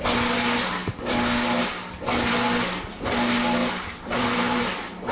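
Whirlpool WTW5610XW3 top-load washer agitating in test mode: the motor drives the tub's washplate back and forth in short strokes, about one a second, each a brief motor surge, over a steady low hum.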